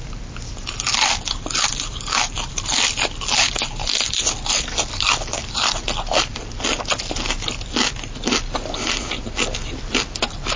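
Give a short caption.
Close-up crunching and chewing of butter-grilled chicken shrimp (Japanese spiny lobster) pulled apart by hand.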